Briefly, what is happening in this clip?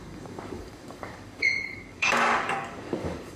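Kitchen cupboards being opened and rummaged through, with plastic containers shuffled and knocked about and several sharp knocks.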